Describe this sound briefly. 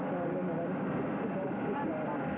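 Voices over a steady, engine-like rumble, with the muffled, narrow sound of old videotape audio.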